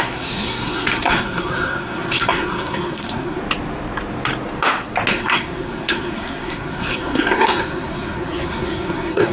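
Irregular small clicks and taps, a dozen or so, from hands fitting connectors and the charging cable on an opened iPad Pro; the sharpest come about a second in, about four and a half seconds in and near the end.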